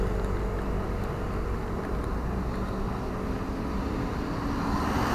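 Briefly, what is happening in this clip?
Road traffic: motor vehicles running past with a steady engine hum and tyre noise.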